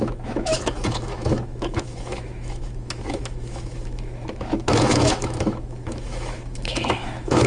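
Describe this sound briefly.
Electric sewing machine stitching a wide zigzag stitch through a playing card, its needle running in quick, even strokes. It runs in bursts with quieter pauses between.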